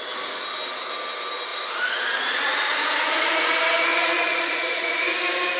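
Small quadcopter drone's electric motors and propellers spinning up: a whine that rises in pitch about one and a half seconds in and then holds steady.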